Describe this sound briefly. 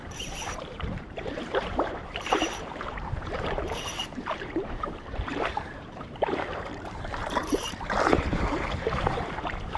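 Shallow seawater sloshing and lapping in irregular surges, close to the microphone.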